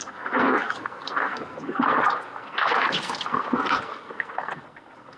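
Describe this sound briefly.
Fillet knife cutting into a large snapper's head.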